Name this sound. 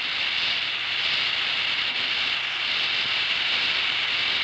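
welding torch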